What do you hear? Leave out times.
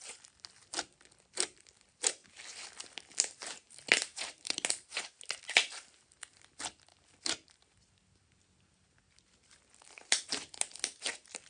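Hands kneading and stretching a large mass of glossy slime, giving a run of sharp, sticky pops and clicks.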